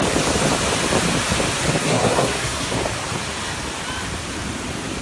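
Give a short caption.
Ocean surf breaking offshore and washing up the sand in a steady rushing wash, with wind buffeting the microphone.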